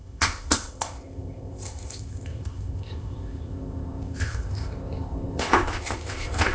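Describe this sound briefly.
Eggs cracked one after another against the rim of a bowl and their shells broken open.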